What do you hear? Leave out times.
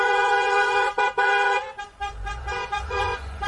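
Car horns honking in a celebratory convoy.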